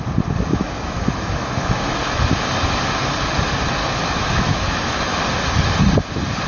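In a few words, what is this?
wind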